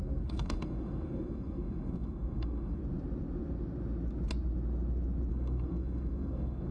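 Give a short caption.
Steady low rumble of a car's engine and tyres on the road, heard from inside the cabin while driving at speed, with a couple of brief faint clicks.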